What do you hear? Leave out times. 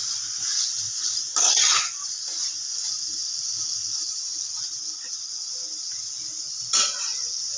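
Brinjal, green chilli and tomato pieces sizzling in oil in a pan while being stirred with a spatula, with rapid repeated scrapes and knocks of the spatula against the pan.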